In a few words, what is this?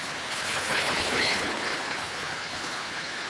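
ocean surf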